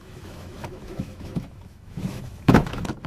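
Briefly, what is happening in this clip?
Plastic interior trim panel of a Toyota Sienna sliding door being pulled off its retaining clips: irregular plastic creaks, rubbing and clicks.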